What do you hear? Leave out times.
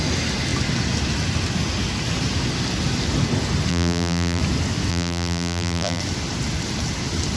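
Heavy rain falling steadily.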